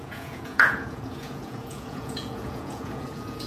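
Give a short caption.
Dum aloo gravy simmering in a steel kadai, with a steady low bubbling and faint scattered pops.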